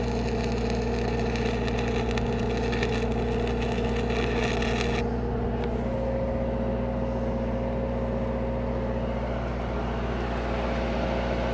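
Stick-welding arc from a 1/8-inch 6010 rod crackling and sizzling, then cutting off about four and a half seconds in as the rod is broken away from the puddle. Under it, the engine of a Lincoln SAE 300 engine-driven welder runs steadily.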